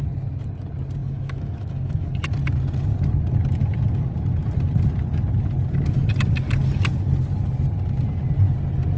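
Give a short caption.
Jeep Wrangler Rubicon 4xe driving over a rough dirt trail, heard from inside the cabin: a steady low rumble with scattered knocks and rattles as it goes over bumps.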